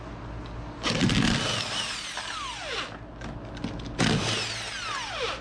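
Cordless impact wrench hammering lug nuts loose on a UTV wheel, in two runs about a second and a half long each. As each run ends, the motor's whine falls away in pitch.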